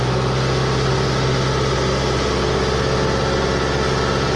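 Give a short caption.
Tractor's diesel engine running steadily under load, heard from the driver's seat, as the wheels churn through water and mud in a flooded rice paddy.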